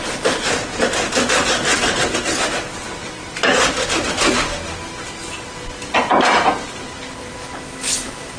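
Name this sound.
bread knife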